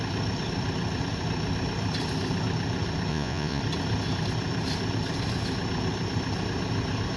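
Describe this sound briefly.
JCB backhoe loader's diesel engine idling steadily.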